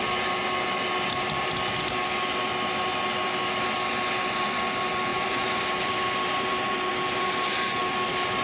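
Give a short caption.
A shop wet vac runs steadily with a constant motor whine, its nozzle sucking surface dirt and coil-cleaner foam off a wet evaporator coil.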